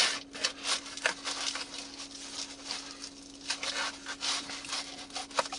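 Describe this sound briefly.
A person chewing a mouthful of wood-fired bread and meatball sandwich close to the microphone, with irregular crackly rustles, over a faint steady hum.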